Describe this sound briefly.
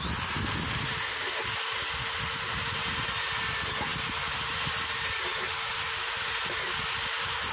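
Electric drill running in long stretches as it bores holes through a plastic water jug.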